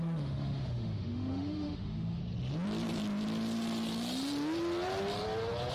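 Lamborghini Aventador V12 running loud, with a short rev about one and a half seconds in, then accelerating hard. The engine note climbs steadily from about two and a half seconds in to the end.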